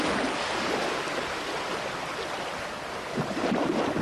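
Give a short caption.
Rushing, water-like noise, like surf or water washing past a boat, slowly fading.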